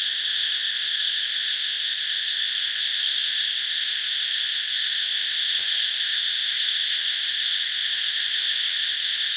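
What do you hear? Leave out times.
A steady, high-pitched insect chorus droning without a break.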